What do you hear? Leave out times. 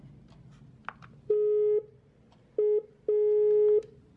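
Gigaset DA610 desk phone playing the line's dial tone through its hands-free speaker: one steady mid-pitched tone, switched on and off in a repeating pattern of a short beep, a long beep and a pause.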